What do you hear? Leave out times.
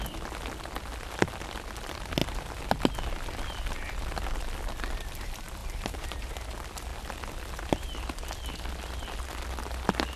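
Steady rain pattering on an umbrella, with scattered louder single drops tapping on the canopy.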